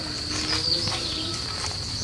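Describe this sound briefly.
Forest insects keep up a steady high-pitched drone.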